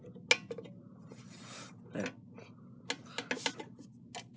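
EX515 key clicking and scraping in an elevator fire-service key switch as it is turned to the on position. The turning ends in one sharp, loud click a little before the end.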